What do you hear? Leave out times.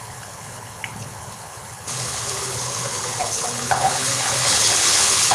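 Ginger-garlic paste frying in oil with fried onions in a nonstick wok, sizzling as it is cooked until lightly browned.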